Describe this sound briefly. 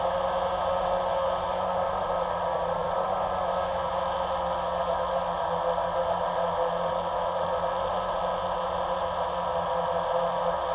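Multirotor camera drone's electric motors and propellers running steadily while hovering, heard from the camera on board: a constant whir with several held tones that waver slightly.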